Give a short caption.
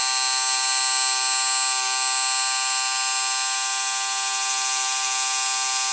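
Small electric motor and gearbox of a motorized Walthers model bascule bridge running as the span lowers: a steady whine that holds one even pitch, with no rising and falling.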